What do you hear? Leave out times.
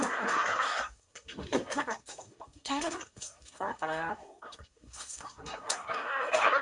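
A flock of domestic hens clucking and squawking.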